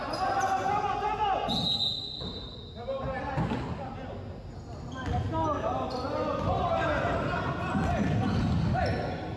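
A basketball bouncing on a hardwood gym floor, with a quick run of dribbles near the end. Voices of players and spectators echo in the gym throughout.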